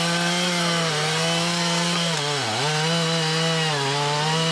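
Two-stroke gas chainsaw running at high revs while cutting through a log. The engine pitch sags a little under load twice, and bogs down sharply about two and a half seconds in before recovering.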